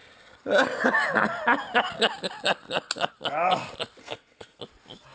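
A person's voice, unclear and with no words that can be made out, from about half a second in until about three and a half seconds in, followed by a run of short sharp clicks and knocks.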